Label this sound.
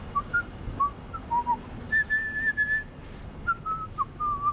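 whistling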